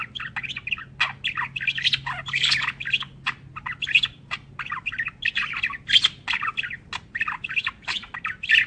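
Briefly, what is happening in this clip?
Budgerigars chirping and warbling: a steady stream of quick, high chattering notes from several birds.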